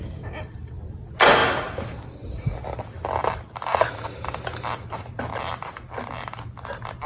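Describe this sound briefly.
Ceramic plates knocking and scraping against each other as the top plate is pressed down onto kitchen paper over flowers.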